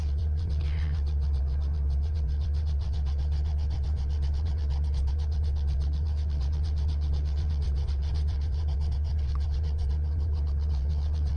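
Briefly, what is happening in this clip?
Arteza coloured pencil shading on paper: soft, steady rubbing of light pencil strokes, over a steady low hum.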